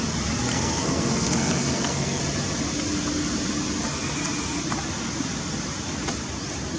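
A steady low mechanical drone, a few level low tones holding over a wash of background noise, slowly growing fainter.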